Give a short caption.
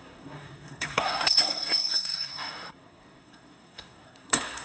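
Mechanical clicks and clinks from the parts of a home-built chain-reaction machine.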